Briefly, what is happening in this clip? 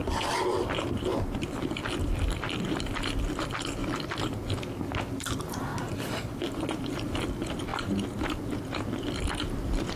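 Close-miked mouth sounds of eating stir-fried spicy pork and butter soy-sauce egg rice: steady chewing and biting, with many short sharp clicks.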